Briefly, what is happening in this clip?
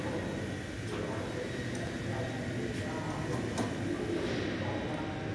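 Hand-cranked arms of a cantilever long-goods rack, loaded with steel profiles, rolling out and back in: a steady mechanical rumble with a few knocks along the way.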